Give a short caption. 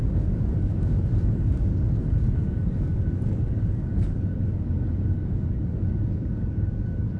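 Cabin noise of a Boeing 737-800 on its takeoff roll and climb-out, heard from a window seat over the wing: its CFM56 jet engines at takeoff thrust make a heavy low rumble with a thin steady high whine.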